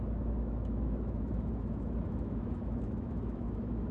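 Steady low rumble of road and engine noise inside a car's cabin while it is being driven.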